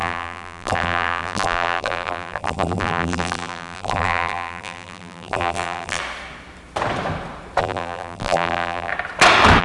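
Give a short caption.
Wing Chun wooden dummy (mook jong) struck by forearms and palms during the form.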